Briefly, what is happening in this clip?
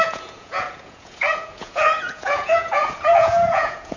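Beagles baying on a rabbit's scent.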